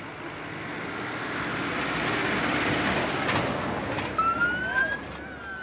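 Siren of an RNLI lifeboat launch vehicle on a call-out, over the rushing noise of the vehicle moving. The rush swells to a peak midway. Then a siren tone rises about four seconds in and begins a long, slow fall.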